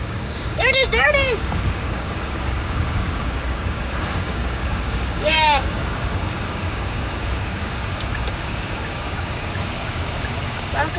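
Steady low road and engine rumble heard inside the cabin of a car moving at about 50 mph, with a few short voice calls over it.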